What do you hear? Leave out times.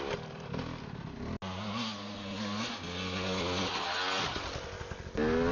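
KTM two-stroke dirt bike engine revving up and down.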